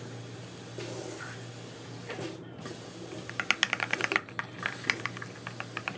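Metal spoon and hands working a runny homemade glue slime in a plastic bowl. About three and a half seconds in it turns into a fast, dense run of wet clicks and squelches as the mixture is squeezed and stirred.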